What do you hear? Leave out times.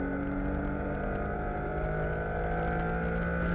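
Porsche Cayman S flat-six engine heard from inside the cabin, under full throttle and pulling up through the gears. Four upshifts each drop the pitch, and after each one the note climbs slowly again.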